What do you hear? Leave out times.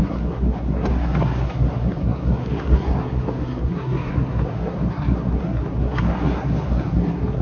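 Wind buffeting the microphone on a boat on open water, with a low steady hum underneath.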